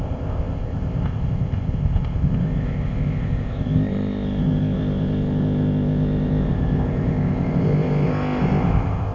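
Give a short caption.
Yamaha Tracer 9 GT's inline three-cylinder engine running under heavy wind rush on the on-board microphone while riding.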